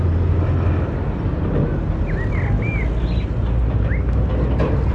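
Steady low rumble of city traffic, with a few short bird chirps about two seconds in and again near four seconds.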